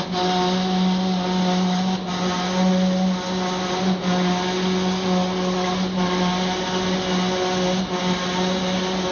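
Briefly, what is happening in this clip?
Heavy horizontal lathe running while it turns a large crankshaft: a steady machine hum with one strong low tone and fainter higher tones above it.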